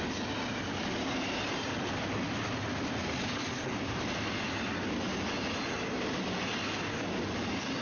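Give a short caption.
Double-stack intermodal freight train's well cars rolling past at close range: a steady rumble and clatter of steel wheels over the rails.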